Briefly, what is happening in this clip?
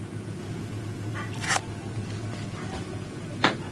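Steady low hum with a few short handling knocks and clatters.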